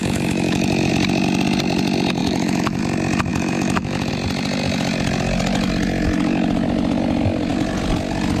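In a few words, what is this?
chainsaw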